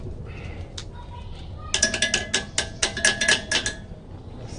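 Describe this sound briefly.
Hand tools working on the metal tine shaft of a petrol garden tiller: scattered metallic clicks, clinks and knocks.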